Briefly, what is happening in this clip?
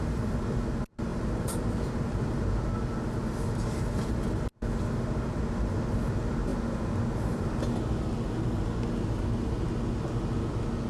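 Steady rumble of a passenger train in motion, heard from inside the car.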